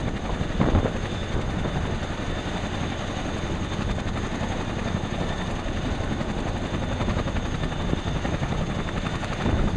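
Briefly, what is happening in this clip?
Boeing CH-47 Chinook tandem-rotor helicopter running on the ground during warm-up: the steady noise of its rotors and twin turboshaft engines, with a thin steady high whine over it.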